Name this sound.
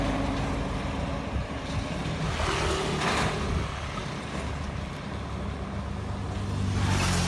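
road traffic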